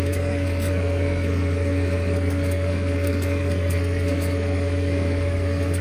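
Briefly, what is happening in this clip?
Tractor engine running at a steady speed while the tractor drives, heard from inside the cab. It is a constant low drone with a few steady humming tones above it, unchanging throughout.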